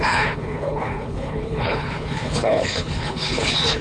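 Baby's soft breathing as she strains to climb onto a bed, with one short vocal sound of effort about two and a half seconds in.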